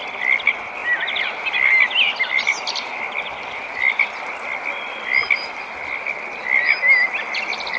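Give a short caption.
A chorus of frogs calling at a pond.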